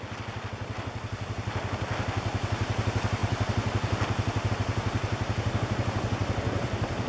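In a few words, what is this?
ATV engine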